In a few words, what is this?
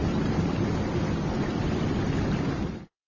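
noise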